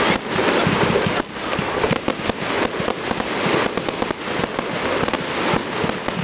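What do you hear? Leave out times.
Aerial fireworks display.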